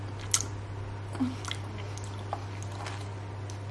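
A person chewing a mouthful of chocolate muffin with custard, with a few short wet mouth clicks, over a steady low hum.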